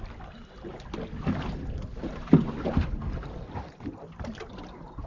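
Wind buffeting the microphone and water slapping against the hull of a small drifting fishing boat, with a sharp knock about two and a half seconds in.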